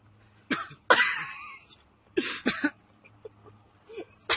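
A man coughing and clearing his throat in four harsh bursts, the second the longest, just after downing a shot of high-strength absinthe: the spirit burning his throat.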